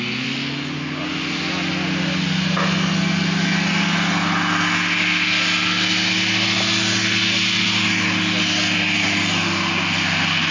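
Racing hovercraft running: a steady engine drone with the rushing of its thrust fan. The engine note dips at the start and climbs again near the end. A brief click comes about two and a half seconds in.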